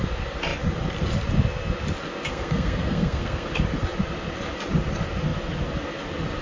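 Steady low rumbling background noise with a few scattered light clicks of spoons and forks on plates.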